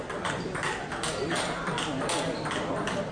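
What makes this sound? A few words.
table tennis ball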